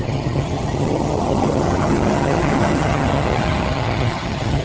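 Ocean surf breaking and washing up a sandy beach, the rush of water swelling in the middle, with wind rumbling on the microphone.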